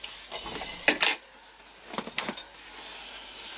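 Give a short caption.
Light handling sounds of stretch denim being turned right side out, with a few scattered clicks and taps as a knitting needle pushes out the corner.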